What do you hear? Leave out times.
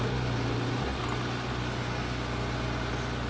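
Semi truck's diesel engine running steadily at low speed, heard from inside the cab, its pitch shifting a few times as the speed changes.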